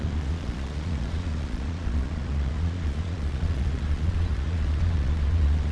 Boriso Nemcovo skveras, Žvėryno sen, Vilnius, Lietuva - Before thunderstorm
The two ponds are separated by a bridge and there are several trees nearby. The ponds are surrounded by residential houses on all sides, a street on one side and a meadow on the other. The meadow is covered with individual deciduous trees.
At the time of recording it was raining lightly, with light winds, thundering at intervals of ~1-1'30min.
Waterfowl with chicks - pochards, mallards, crows, pigeons. Occasional sounds of passing cars, people talking could be heard.
Vilniaus apskritis, Lietuva